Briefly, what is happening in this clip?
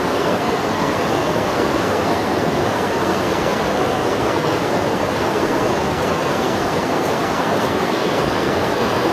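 River water rushing over rapids: a steady, even rush.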